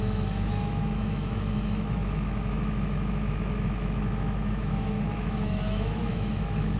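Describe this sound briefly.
JCB JS145WT wheeled excavator's diesel engine running steadily under hydraulic load as the boom and bucket are worked.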